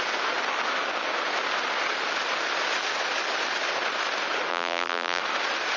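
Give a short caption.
Airflow rushing over the onboard camera of a Multiplex EasyGlider RC glider in flight.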